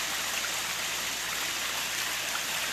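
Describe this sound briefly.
Small motorboat under way: a steady rushing of water and air with a low, even engine hum beneath it.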